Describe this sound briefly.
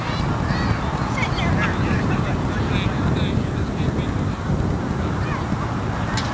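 A steady low rumble, like wind on the microphone, under scattered indistinct voices and short calls from people nearby.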